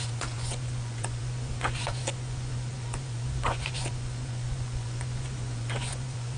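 Pages of a paper booklet being flipped by hand: faint, scattered paper clicks and flutters, over a steady low hum.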